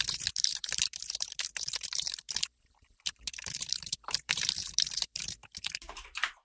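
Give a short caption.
Fast typing on a computer keyboard: rapid runs of key clicks in two bursts.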